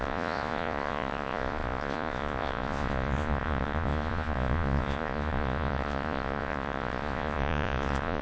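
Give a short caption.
Steady outdoor background noise with faint, distant voices.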